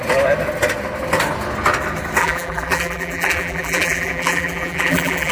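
Electric diamond core drill running steadily as its core barrel cuts into a concrete pier, a low hum with scattered short clicks and knocks.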